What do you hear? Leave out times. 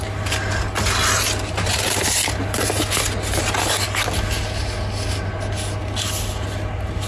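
Brown kraft paper rustling faintly as a strip and a folded sheet are handled, unfolded and pressed flat by hand.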